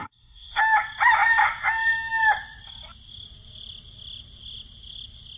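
A rooster crowing once: a multi-part cock-a-doodle-doo lasting about two seconds, starting about half a second in. A faint, steady, high-pitched background continues after it.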